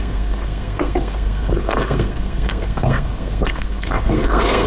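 Low steady hum with scattered faint clicks and soft mouth noises close to the microphone.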